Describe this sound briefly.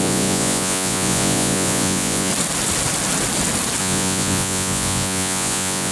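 Heavy thunderstorm downpour: dense rain pouring onto the street and pavement.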